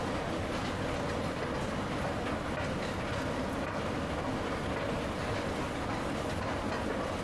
A walk by an escalator to the platform of the metro station of line M3, a train is leaving, another escalator is audible. The old ones are faster in Budapest than in most cities.